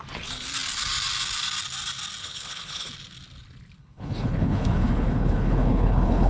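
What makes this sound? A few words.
wind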